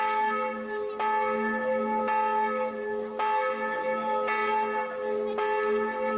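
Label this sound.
church bell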